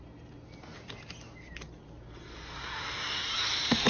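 A long nasal snort: air drawn hard up one nostril for about two seconds, growing louder toward the end, as a line of cocaine is sniffed up.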